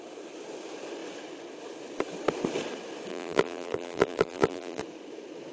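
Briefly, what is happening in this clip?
Rushing whitewater of a steep creek heard close up from a kayaker's helmet camera, sped up to double speed.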